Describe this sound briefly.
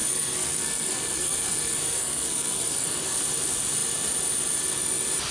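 Steady jet aircraft noise on an airport apron.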